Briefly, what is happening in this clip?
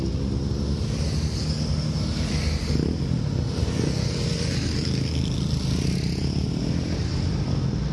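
Motorcycles in a long procession riding past one after another, their engines running loud and continuous.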